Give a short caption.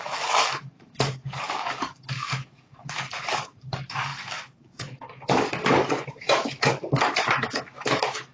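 Packs of 2019-20 Upper Deck hockey cards being torn open and handled: irregular runs of crinkling and tearing from the pack wrappers and card-box cardboard, with short pauses between.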